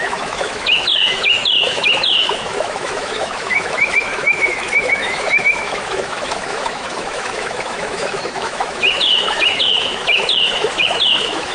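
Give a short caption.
Water pouring out of a culvert pipe into a shallow stream, a steady rushing.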